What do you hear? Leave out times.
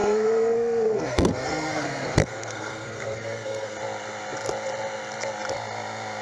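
Honda Magna motorcycle engine with its revs falling and rising as the bike slows and pulls over.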